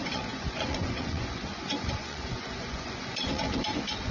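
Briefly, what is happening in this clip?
Steel bars and brackets of a machine attachment clinking and knocking as they are fitted by hand onto a threaded bolt, in irregular sharp clicks that come in clusters, over a steady low mechanical hum.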